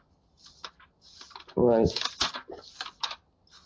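Computer keyboard typing in short, scattered runs of key clicks, with dead silence between them.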